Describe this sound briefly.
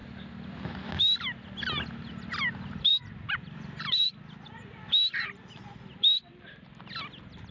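Grey francolins calling.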